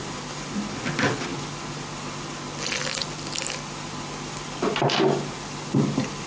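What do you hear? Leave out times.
Several short, scattered clicks and knocks over a faint steady hum.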